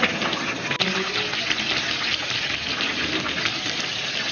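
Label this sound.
deep frying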